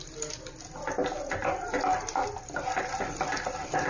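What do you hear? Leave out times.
Wooden spatula scraping and knocking around a non-stick kadhai as lumps of ghee melt in it, over a light, steady sizzle.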